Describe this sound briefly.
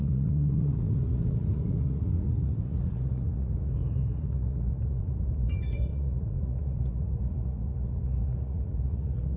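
Low, steady rumble of a car's engine and tyres heard from inside the cabin while driving slowly, with a few faint clicks.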